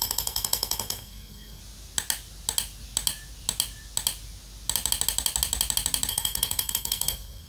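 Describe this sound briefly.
Gaming mouse microswitches clicking, a Kailh GM switch in the left button against an Asus ROG switch in the right.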